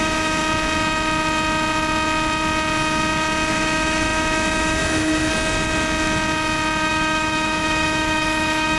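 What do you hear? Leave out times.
Electric motor of an AXN Floater RC plane whining steadily at constant pitch, heard through the plane's onboard keychain camera, with wind rushing over the airframe.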